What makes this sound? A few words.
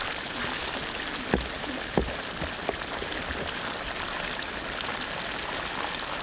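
frying oil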